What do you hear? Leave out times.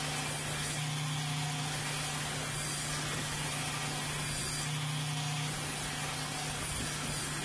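Electric belt grinder running with a forged steel dagger blank pressed against the belt: a steady grinding hiss over the motor's hum.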